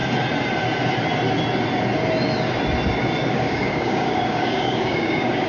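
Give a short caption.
Steady stadium crowd noise from a football broadcast, heard through a television speaker, holding at an even level.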